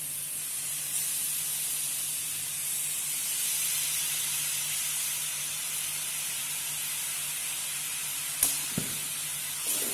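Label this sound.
frying meat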